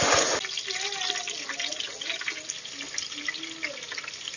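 Battered squid rings (calamares) deep-frying in hot oil: a steady sizzle full of fine crackling pops. It opens with a loud rushing hiss lasting about half a second.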